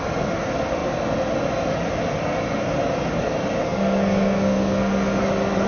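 Class 1116 Taurus electric locomotive running its cooling fans, a steady whir. A low steady hum joins in about four seconds in.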